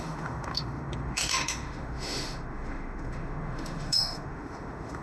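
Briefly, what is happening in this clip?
Small hammer tapping on the metal of a Can-Am X3's front hub and axle assembly. Scattered clinks of tools on metal come first.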